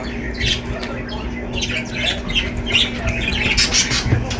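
Glitter slime packed with foam beads being pressed and kneaded by hand, giving soft, irregular squelches and crackles.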